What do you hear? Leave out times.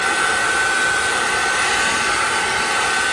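Handheld ceramic hot air brush (a hair-dryer-style styling tool) blowing steadily: an even airy rush with a thin high whine.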